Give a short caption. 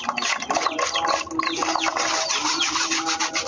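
Wire whisk rubbing and scraping against a fine metal mesh sieve in a quick run of rasping strokes, pressing risol batter through to strain out the lumps.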